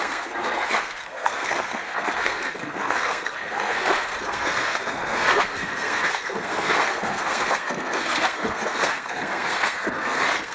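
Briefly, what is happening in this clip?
Muddy rain-fed stream flowing, a steady rushing of water.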